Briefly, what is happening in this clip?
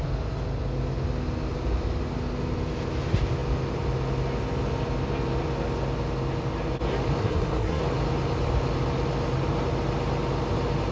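Crane's engine running at a steady speed: a low, even hum with a faint steady whine above it.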